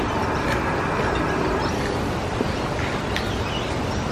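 Backyard outdoor ambience: a steady background hiss with a few faint bird chirps and a few light clicks.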